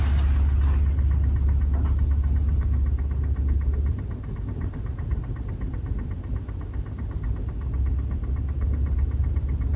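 Low, steady room hum that drops away for about four seconds midway and then returns, with faint, fast, even ticking over it.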